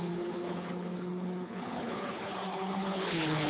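Turbocharged race car engine running hard at high revs, a steady loud note that steps down in pitch once near the end.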